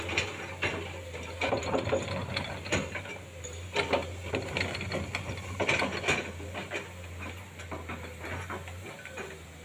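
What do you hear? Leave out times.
Komatsu hydraulic excavator's diesel engine running with a steady low hum and a steady whine.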